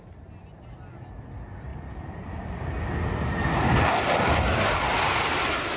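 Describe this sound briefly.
Blue Angels F/A-18 jets flying past in formation.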